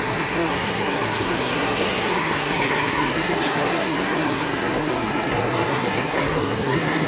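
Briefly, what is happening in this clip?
Jet engines of a four-engine Boeing 747 freighter landing: a steady roar.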